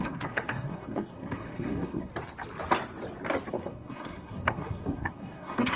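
Irregular metal clanks and rattles as a two-wheel walking tractor (power tiller) is pushed up a metal ladder ramp onto a wooden boat, with one loud knock about halfway through and a dense burst of rattling near the end.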